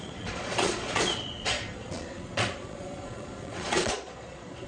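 Nerf blaster firing foam darts: a few sharp clacks and knocks roughly a second apart, with the loudest sharp hit about four seconds in.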